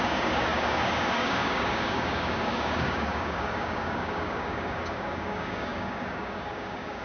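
Steady road traffic noise from a motorway close by, a continuous rush of passing cars that slowly fades out over the second half.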